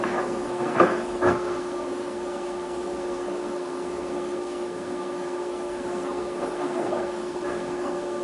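Two soft knocks of boots stepping on a snow-covered wooden deck, about half a second in, over a steady faint hum.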